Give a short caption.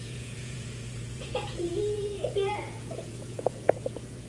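A faint steady hiss of batter steaming in a small electric waffle maker.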